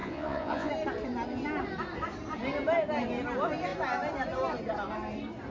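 Several women's voices talking over one another in casual group chatter.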